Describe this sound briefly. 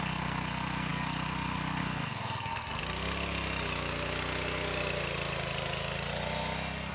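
Engine of a 7.5 hp power weeder (walk-behind rotary tiller) running steadily while working a flooded rice paddy.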